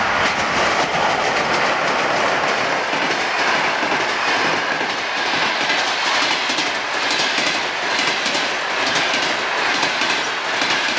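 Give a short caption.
Passenger train hauled by a ChS7 electric locomotive passing at speed: the coaches' wheels rattle over the rails in a dense, steady clickety-clack.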